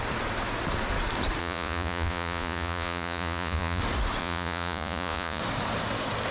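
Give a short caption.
Steady rushing outdoor background noise.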